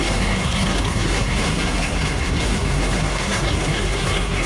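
Steady, loud engine-like running noise with a low rumble and a continuous fine rattle.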